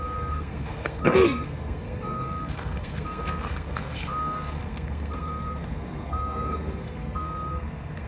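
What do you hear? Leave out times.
Autocar roll-off garbage truck reversing.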